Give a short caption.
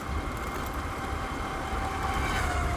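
Petrol scooter running steadily at cruising speed along a road, heard with a constant low wind rumble on the microphone.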